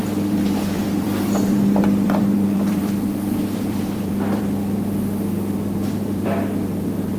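A steady low electrical hum, with a few faint soft taps of footsteps.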